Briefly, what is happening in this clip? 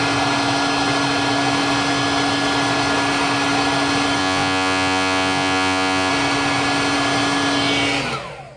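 Electric heat gun blowing steadily with a constant fan whine, shrinking adhesive-lined marine heat-shrink tubing over a soldered wire splice.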